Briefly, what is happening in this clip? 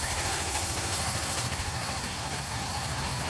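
Sawmill band saw running with a steady low drone.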